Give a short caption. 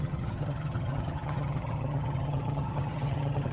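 Honda Titan 2000 motorcycle's built-up 240cc OHC single-cylinder engine idling steadily with an even low exhaust pulse, through an aftermarket GRS exhaust.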